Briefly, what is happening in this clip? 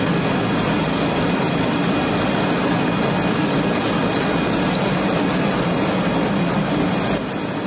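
Tank driving, its engine and tracks running steadily and loudly.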